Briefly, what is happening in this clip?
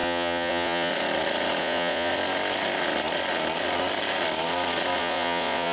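Small O&R 1 hp two-stroke engine of a 1958 Little Wonder hedge trimmer running steadily at high speed.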